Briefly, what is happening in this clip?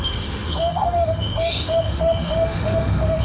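Zebra dove (perkutut, Bangkok strain) cooing.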